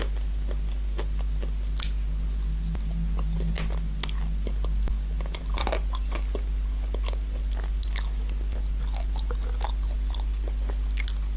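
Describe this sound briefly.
Close-miked chewing and crunching of edible clay (pressed clay 'cookies' and a creamy clay paste), with scattered crisp crunches and small clicks, over a steady low hum.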